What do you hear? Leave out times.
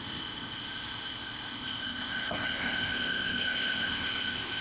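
Czech Railways class 641 RegioPanter electric multiple unit running past, its electric drive whining in several steady high tones over the rumble of its wheels on the rails.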